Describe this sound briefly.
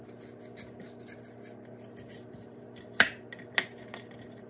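Knife slicing green chili peppers on a wooden cutting board: irregular knocks of the blade against the board, about a dozen, spread unevenly, over a steady low hum.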